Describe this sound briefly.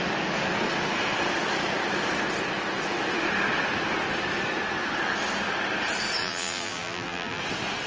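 Jet airliner engines running, a loud, even rush with faint tones that slide up and down in pitch as the aircraft moves past.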